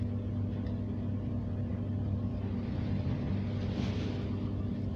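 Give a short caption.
A hydraulic truck tippler holding a loaded sugarcane truck tilted for unloading, running with a steady low machine hum.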